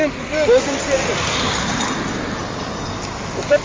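A passing road vehicle: its tyre and engine noise swells and fades over about two seconds, between brief bits of speech.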